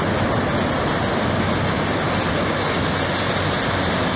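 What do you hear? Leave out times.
Ocean surf washing onto a sandy beach, steady throughout, with wind noise on the microphone.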